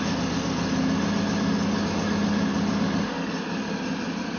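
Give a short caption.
Husqvarna TS248 XD riding mower's engine started with the key.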